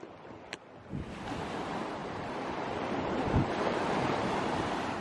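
Surf breaking and washing up a sand beach: about half a second in, a wave rushes in and builds to a swell, then eases off a little, with wind on the microphone.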